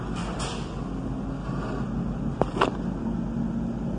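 Steady low background hum with two short, sharp clicks close together a little past the middle.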